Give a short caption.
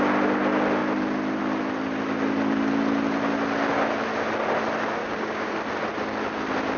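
Supermoto motorcycle cruising on a paved road, with heavy wind rush over the microphone.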